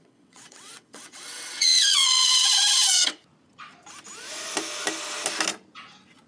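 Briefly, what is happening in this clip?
Cordless drill running into pine boards in three bursts.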